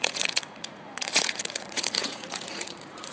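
Clear plastic bag crinkling in irregular crackles as hands squeeze a squishy toy through it. The crackling gets busier about halfway through.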